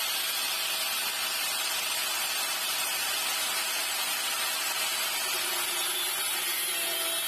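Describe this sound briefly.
Handheld angle grinder running continuously under load on metal, its whine shifting up and down in pitch as the disc bears on the work.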